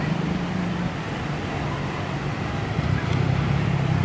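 Beach ambience: a steady wash of surf with a low, steady hum underneath.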